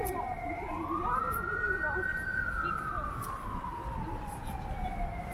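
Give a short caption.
Emergency vehicle siren over city street noise. It first climbs in pitch.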